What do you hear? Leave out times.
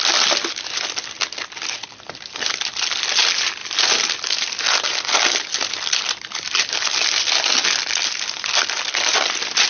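Foil wrappers of Panini Prizm card packs being torn open and crinkled while the cards are handled, a steady crackling with frequent sharper rips.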